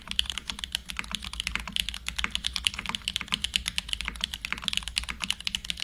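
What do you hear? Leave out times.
Steady fast typing on a Geonworks Frog mechanical keyboard with lubed SP Star Nana linear switches in an aluminium plate and GMK keycaps.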